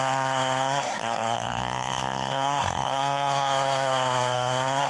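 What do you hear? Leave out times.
Two-stroke chainsaw idling.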